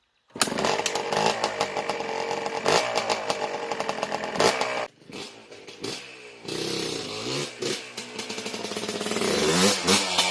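Yamaha Blaster's 195cc two-stroke single-cylinder engine revving up and down as the quad is ridden. It starts about half a second in, drops off briefly about four and a half seconds in, and grows louder toward the end.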